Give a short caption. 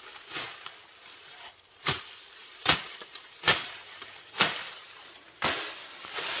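Brush and tall grass being cut by hand with a blade.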